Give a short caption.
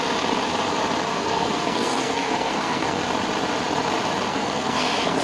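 Steady mechanical drone, like an engine running at idle, holding an even level throughout, with a faint hiss over it.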